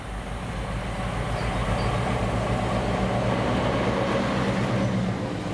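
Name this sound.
freight train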